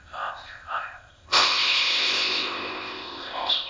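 Star Wars film audio from the Death Star tree topper's speaker: a few short snatches of speech, then, about one and a half seconds in, a sudden loud hissing breath from Darth Vader's respirator that fades away over about two seconds.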